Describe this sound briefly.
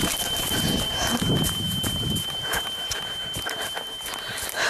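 Hand-held camera handling and footsteps rustling and thumping through dry forest leaves.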